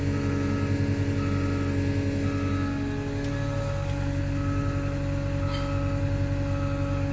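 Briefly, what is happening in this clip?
Diesel engine of a Caterpillar CW34 pneumatic-tyred roller running steadily under way, heard from the operator's seat.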